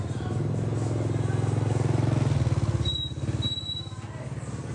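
Motorbike engine running close by, loudest about three seconds in, under street chatter, with a few short high-pitched beeps just after.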